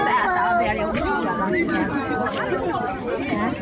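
Chatter of people's voices in the background, not close enough to make out words.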